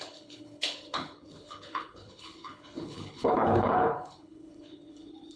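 Hands working oil into a soft ball of pizza dough, making a string of small sticky clicks and taps. About two-thirds of the way through comes a louder noise lasting under a second.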